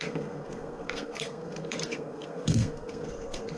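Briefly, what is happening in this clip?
Irregular small metallic clicks and taps of screwdrivers working on a fishing reel's side plate while the main gear is freed.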